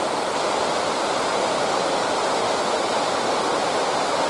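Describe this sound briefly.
Steady, even rushing noise with no distinct events in it; no bites or chewing stand out.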